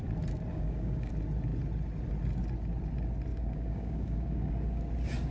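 A car driving on a paved road, heard from inside the cabin: a steady low rumble of engine and tyre noise, with a faint steady whine.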